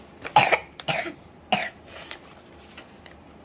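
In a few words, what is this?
cough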